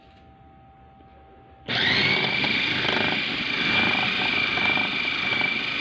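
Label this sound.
food chopper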